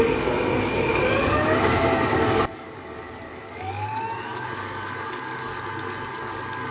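Electric stand mixer beating eggs into creamed butter, margarine and sugar in a stainless steel bowl, its motor whirring with a rising whine. The sound drops away sharply about two and a half seconds in, then the motor whirs back up a second later and runs on steadily and more quietly.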